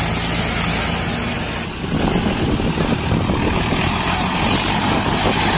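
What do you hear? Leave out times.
Small motor and gear drive of a homemade toy tractor running steadily as it pulls a loaded trolley, a continuous hum with a high whine.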